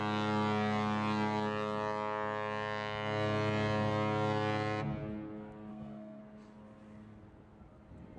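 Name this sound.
ship horn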